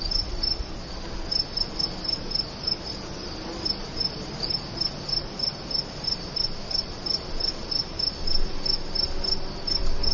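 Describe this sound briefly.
Crickets chirping in a quick, regular run of short chirps with brief pauses, over a constant high-pitched insect hum.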